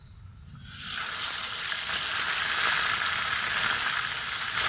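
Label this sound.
frying fish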